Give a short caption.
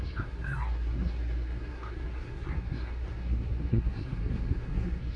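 A puppy whimpering.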